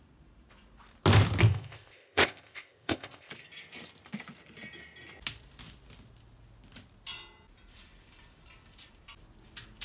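Metal clanks and clinks as a bicycle wheel and rim are handled: a few loud knocks over the first few seconds, then lighter clicks and rattles, with a brief metallic ringing rattle past the middle.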